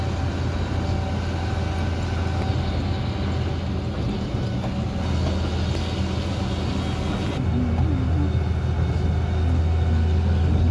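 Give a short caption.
A moving vehicle's engine drone and tyre noise heard from inside the cab.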